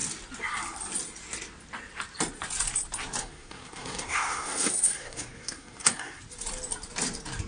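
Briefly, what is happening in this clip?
Metal chains of a tire swing jangling and clicking as it swings back and forth.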